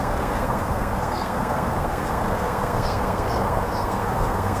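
Steady outdoor background noise, with a few short, high, falling chirps from a small bird scattered through it.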